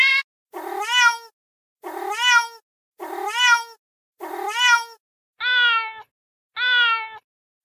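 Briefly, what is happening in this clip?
Recorded domestic cat meows played from a cat-sounds app.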